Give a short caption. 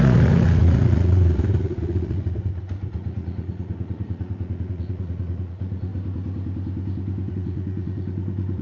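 Single-cylinder four-stroke Yamaha motorcycle engine being revved hard, the throttle blipped up and down over and over.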